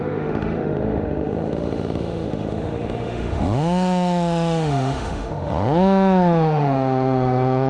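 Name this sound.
chainsaw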